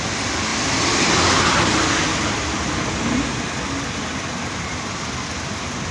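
Street traffic noise, with a road vehicle passing that swells to its loudest about one and a half seconds in and then fades into the steady traffic hum.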